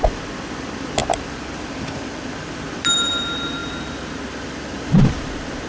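Two quick clicks, then a single bright bell-like ding about three seconds in that rings and dies away over about a second. Short knocks come at the start, and a dull thump near the end.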